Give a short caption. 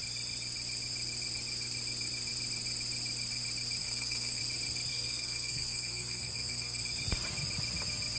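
Insects, crickets or katydids, calling steadily: a continuous high-pitched trill with a faster pulsed chirp at a lower pitch, over a low steady hum.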